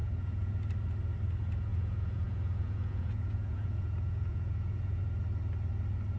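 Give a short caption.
1990 Dodge Grand Caravan's 3.3-litre V6 idling steadily, heard from inside the cabin as a constant low rumble. A couple of faint clicks come from the dash radio's buttons being pressed.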